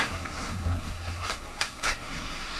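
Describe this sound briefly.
Stiff cardboard packaging and plastic wrap rustling and scraping as the layers are pulled apart by hand.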